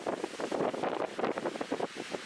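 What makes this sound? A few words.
wind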